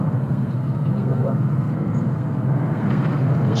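A steady low hum under even outdoor background noise, with a voice starting near the end.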